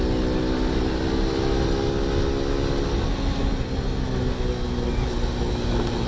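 Motorcycle engine running at a steady cruising note, easing off briefly a little past halfway, under heavy wind rumble on the rider's helmet microphone.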